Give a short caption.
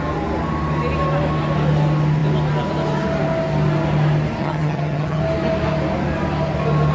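A large engine running steadily, a continuous low drone that never lets up, with people talking over it.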